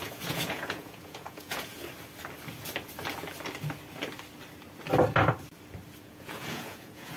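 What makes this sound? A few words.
dough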